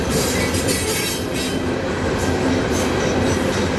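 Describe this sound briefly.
A freight train of open-top steel gondola cars rolling steadily past, with steel wheels clattering over the rail joints.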